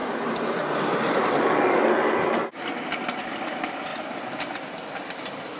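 G-scale model cable car's motor and wheels running on brass track, growing louder as it approaches, then cutting off abruptly about two and a half seconds in. After that comes a quieter running of a small model locomotive and its wagons, with light clicks from the wheels over the track.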